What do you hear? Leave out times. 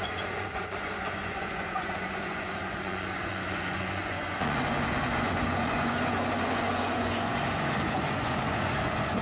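Diesel engines of earthmoving machinery (a bulldozer pushing soil with dump trucks on site) running steadily under load, with short high squeaks now and then.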